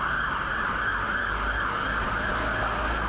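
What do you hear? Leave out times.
London Fire Brigade Mercedes-Benz Atego fire engine's siren, switching between a fast yelp and a slow wail.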